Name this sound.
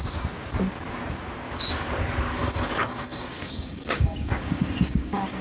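bird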